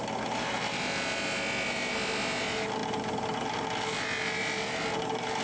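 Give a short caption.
Drill press running with a disc wheel in its chuck: a steady motor hum.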